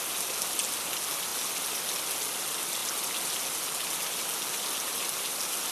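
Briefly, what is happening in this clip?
Steady rain falling: an even hiss made of a dense patter of drops, with no change in strength.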